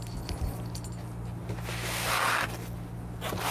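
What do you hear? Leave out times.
Two soft rustles of a cloth being handled as grinder parts are laid out on it.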